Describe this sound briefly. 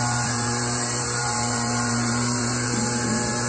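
A steady low hum with a ladder of overtones and a constant high hiss above it, running unchanged.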